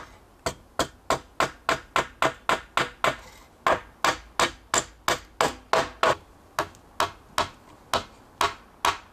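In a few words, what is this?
hammer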